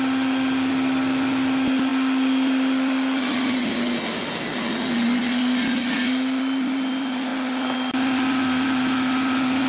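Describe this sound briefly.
Table saw running with a steady hum and cutting small wooden blocks and strips several times.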